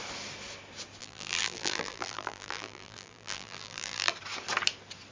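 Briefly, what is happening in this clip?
A paper sticker being laid onto a planner page and rubbed flat by fingers.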